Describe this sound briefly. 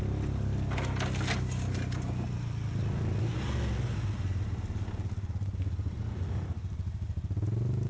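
Off-road side-by-side (UTV) engine running, heard from inside the vehicle as it crawls over a rough trail.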